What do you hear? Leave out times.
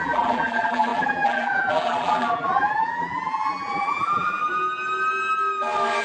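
Fire engine's siren wailing in slow rising and falling sweeps.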